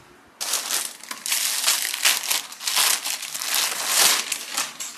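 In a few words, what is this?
packaging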